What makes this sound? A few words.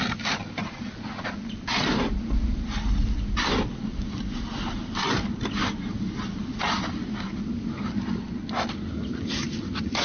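shovel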